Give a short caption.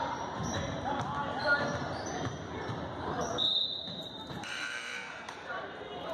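Basketball game sounds on a hardwood gym floor: a ball bouncing and spectator chatter throughout.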